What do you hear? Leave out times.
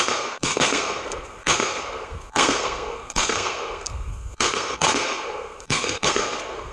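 Revolver fire on a shooting line: the Colt Python in the shooter's hands and other shooters' handguns going off together.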